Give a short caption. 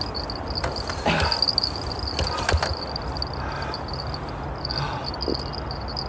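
A cricket trilling steadily at a high pitch.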